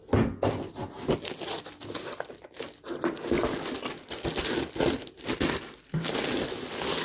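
Clear plastic shrink wrap crinkling and tearing as it is handled and pulled off a box, in irregular crackles with a few sharp snaps.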